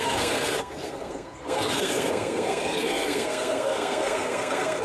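Electric motor and drivetrain whine of an Axial SCX RC crawler, rising and falling in pitch with the throttle as it climbs. It cuts out for about a second shortly after the start, then comes back with a loud surge.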